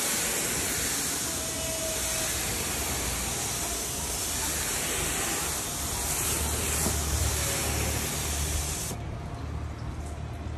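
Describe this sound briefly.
Water from a hose nozzle spraying onto a car's painted bodywork, a steady hiss.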